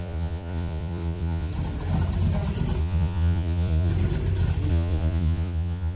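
A car engine idling with a steady low rumble, with people talking in the background.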